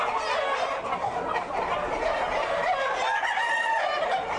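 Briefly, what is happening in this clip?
A large flock of Brown Leghorn chickens clucking and cackling together in a continuous dense chorus, with roosters crowing now and then over it.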